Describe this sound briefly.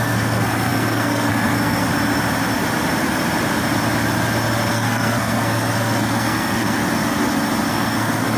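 Ingersoll Rand ECM-360 crawler rock drill's rebuilt Cummins diesel engine running steadily: a constant engine drone with a low hum.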